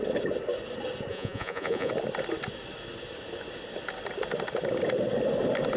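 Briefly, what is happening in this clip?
A scuba diver breathing through a regulator underwater.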